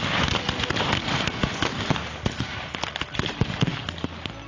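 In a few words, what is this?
gunfire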